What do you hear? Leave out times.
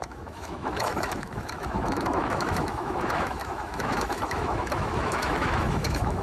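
Riding noise from an electric bike moving over a dirt trail: wind buffeting the microphone over a low rumble of tyres on dirt, with scattered knocks and clatter from bumps.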